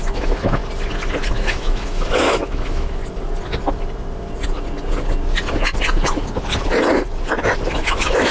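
Close-miked eating of sticky braised pig's trotter: wet chewing and lip smacks, with several louder slurps about 2 s in and three more near the end.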